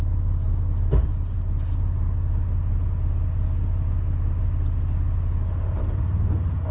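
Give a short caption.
Engine of a vehicle skidding a chained pine log, running steadily under load.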